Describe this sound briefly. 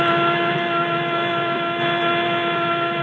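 A Spanish-language football commentator's drawn-out goal cry: one long 'Goooool!' held at a steady pitch.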